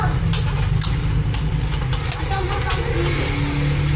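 Light handling noises of a strip of clear tape over a cracked phone screen, with three sharp clicks, over a low steady hum and faint background voices.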